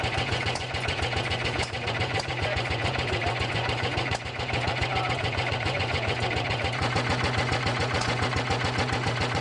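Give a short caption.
Single-cylinder stationary engine running steadily with even exhaust beats, driving a grindstone through a flat belt.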